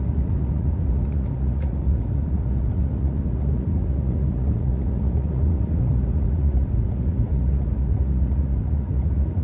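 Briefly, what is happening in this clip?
A car driving at highway speed, heard from inside the cabin: a steady low rumble of tyres on the road and engine drone.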